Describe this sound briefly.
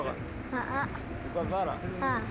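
A boy laughing in short repeated bursts that rise in pitch, over a steady high-pitched hiss.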